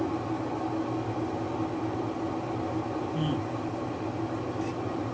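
A steady mechanical hum made of a low drone and a higher steady tone. A brief faint sound comes about three and a half seconds in, and a soft click near the end.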